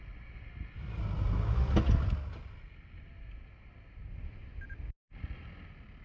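Heavy earthmoving machine's diesel engine running with a steady low rumble. It swells into a louder, noisy surge about one and a half seconds in, with a few sharp knocks, then settles back. The sound cuts out for an instant about five seconds in.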